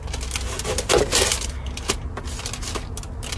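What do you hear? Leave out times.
Knife cutting fruit.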